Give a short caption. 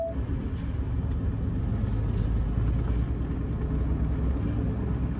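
Steady low engine and road noise from a truck driving at low speed through town streets, heard from the cab.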